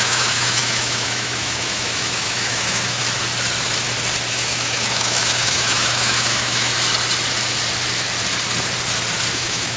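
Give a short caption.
Pre-war Lionel electric toy trains running on tinplate track, a steady rattling clatter of wheels and motors on the rails over a constant low hum.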